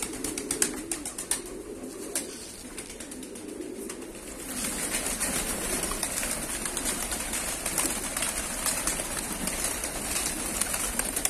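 A flock of domestic fighting pigeons, cooing softly at first. From about four and a half seconds in, many wings flap and rustle as more birds fly down and crowd together.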